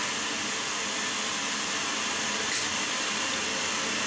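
Steady rushing noise like air moving through a running household machine, unchanging in level, with one short click about three seconds in.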